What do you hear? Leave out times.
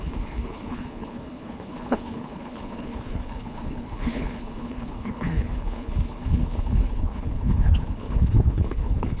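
Mountain bike riding over a rough dirt trail: the bike rattles and knocks over bumps, with wind rumbling on the microphone.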